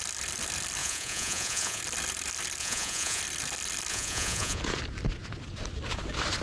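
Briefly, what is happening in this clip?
Trek Marlin 5 mountain bike's rear hub freewheeling, its pawls clicking in a fast, steady ticking.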